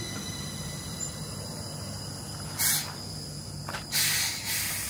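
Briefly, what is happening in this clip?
Stockholm metro train pulling into the station and braking to a stop: steady high wheel squeal and a motor whine that falls in pitch as it slows, the running noise dying away. After it stops there are a few short bursts of hiss.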